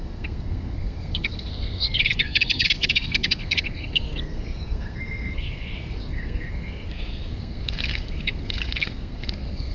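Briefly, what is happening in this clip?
Common linnets chirping and twittering in short scattered phrases, with brief splashes from a bird bathing in shallow water.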